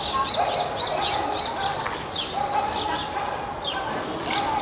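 Small birds chirping: a quick run of short, high notes that each slide downward, repeating several times a second.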